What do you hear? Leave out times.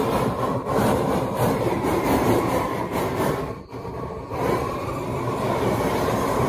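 Propane torch flame burning steadily as it chars wooden boards.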